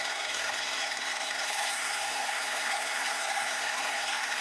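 Harbor Freight mini lathe running with a titanium bar spinning in the chuck, with a steady whine, while a heavier-grade abrasive pad is held against the turning metal to polish it, a steady rubbing hiss. The hiss gets brighter about two seconds in.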